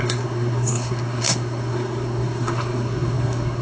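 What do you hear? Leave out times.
Pinking shears cutting cotton fabric.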